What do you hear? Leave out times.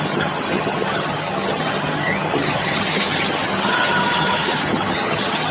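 Insects droning in a steady, high-pitched chorus.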